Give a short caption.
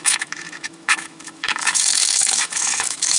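A flat steel hand tool scraping along a small wooden plane part, in uneven strokes with scattered clicks.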